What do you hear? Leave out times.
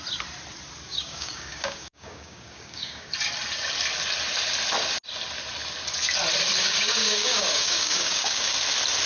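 Pakora batter deep-frying in hot ghee in an aluminium karahi, a steady sizzle of bubbling oil.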